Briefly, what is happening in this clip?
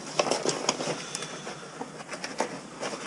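Cardboard boxes and bubble-wrap packaging being handled, rustling and crinkling, with scattered small clicks and knocks as items are moved about.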